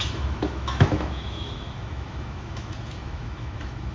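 Light handling clicks and knocks on a metal cut-off saw, the sharpest about half a second in, over a low steady hum.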